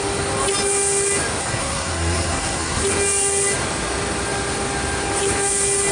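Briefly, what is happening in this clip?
CNC router's high-speed spindle running with a steady whine while it cuts a grid of holes in a metal sheet.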